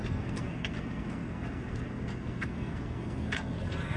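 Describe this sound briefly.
An engine running steadily with a low hum.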